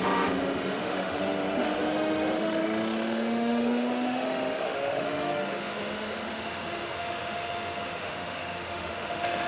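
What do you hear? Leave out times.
Heavy truck engines pulling up a steep hairpin climb, their pitch slowly rising and falling, with cars and motorcycles passing.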